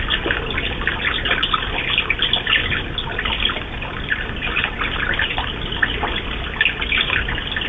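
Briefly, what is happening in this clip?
Water pouring into a koi pond and splashing on its surface: a faint, steady patter of small drips and splashes, with one louder splash late on.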